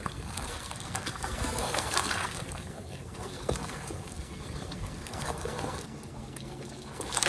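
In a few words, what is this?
waves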